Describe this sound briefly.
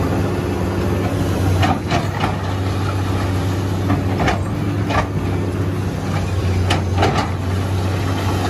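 Komatsu PC210 hydraulic excavator's diesel engine running steadily, heard from the operator's cab as the bucket digs stone and earth, with scattered knocks and clatters of rock in the later part.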